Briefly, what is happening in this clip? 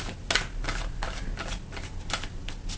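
A deck of tarot cards shuffled by hand.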